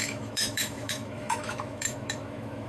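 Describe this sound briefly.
A spoon clinking and scraping against the inside of a drinking glass as the last of the yeast mixture is rinsed out into a stainless steel bowl: a dozen or so irregular sharp clinks.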